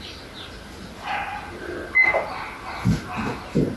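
Mostly quiet, with faint sounds of a person shifting into a push-up position on the floor: a brief high squeak about two seconds in and two soft low thumps near the end.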